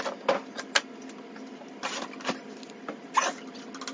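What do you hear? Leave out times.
Wet sandpaper rubbing by hand over a plastic lightbar dome, under a steady low hum.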